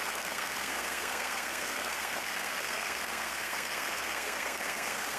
Waterfall flowing down the Winter mountains, White Sea, Russia - Waterfall flowing down the Winter mountains.
Waterfall flowing down the Winter mountains.
Водопад стекающий с Зимних гор.